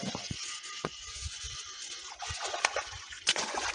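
Water splashing as a hooked rainbow trout thrashes at the surface while it is reeled in to the shore, with scattered sharp clicks and splashes.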